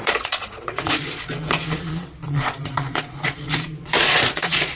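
Paper banknotes and a clear plastic binder pocket being handled: scattered crinkles and clicks, with a longer rustle about four seconds in, over a faint low hum.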